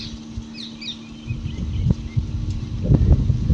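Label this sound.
wind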